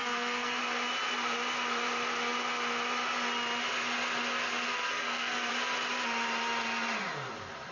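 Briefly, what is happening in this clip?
Countertop blender running steadily, puréeing asparagus with broth and water into soup.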